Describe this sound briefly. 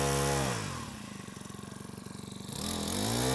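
Makita MEM427 26cc four-stroke brush cutter engine idling.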